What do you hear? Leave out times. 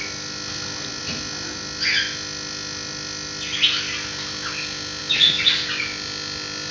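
Parrot chirping.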